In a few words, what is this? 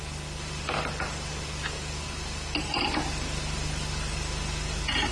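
hand tools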